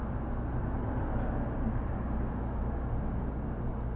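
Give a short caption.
Steady low hum with a soft hiss of background noise, unchanging throughout, with no distinct clicks or motor moves.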